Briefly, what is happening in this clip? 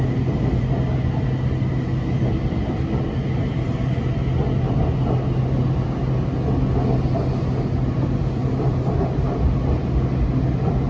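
BTS Skytrain car running along the line, heard from inside the car: a steady rumble with a low hum.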